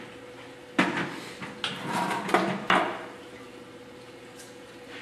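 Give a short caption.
A hand tool scraping and chattering against a tall clay cylinder turning on a potter's wheel, texturing its surface.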